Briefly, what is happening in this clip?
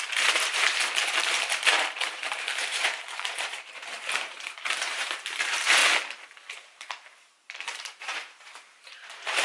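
White plastic courier mailer bag being torn open and crinkled by hand.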